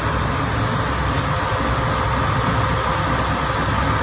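Steady in-cabin road and engine noise of a manual car cruising at about 90 km/h in sixth gear under light, steady throttle.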